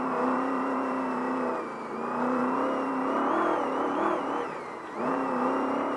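Trophy Truck engine heard from inside the cab, its revs rising and falling with the throttle. The revs drop off about one and a half seconds in and again about four and a half seconds in, then pick back up each time.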